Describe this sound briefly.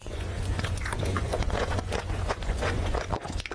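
Close-miked eating sounds of a cream-topped paper cup cake being eaten with a spoon: irregular wet mouth clicks and chewing, with the spoon scraping in the paper cup, over a steady low hum.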